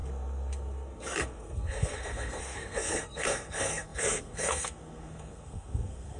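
Cordless DeWalt drill with a hole-saw bit stuck in the garage wall's wood, run in short bursts. From about one to four and a half seconds in come about six brief rasping grinds as the bit chews at the wood, and then it goes quieter.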